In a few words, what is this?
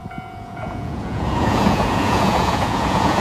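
train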